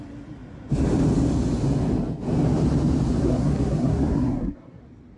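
Hot air balloon's propane burner firing in two long blasts with a short break between them: it cuts in sharply about a second in and cuts off sharply near the end.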